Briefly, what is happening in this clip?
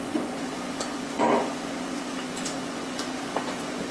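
Paper-craft handling at a tabletop.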